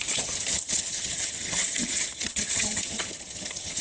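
Plastic bubble wrap crinkling and crackling as it is pulled off a package by hand, full of small sharp crackles.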